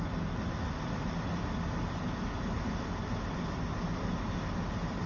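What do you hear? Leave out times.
Boat engine running steadily.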